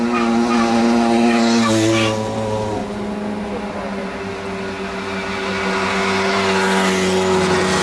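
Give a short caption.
Small two-stroke moped engines at full throttle in a race, their buzz growing steadily louder as they approach.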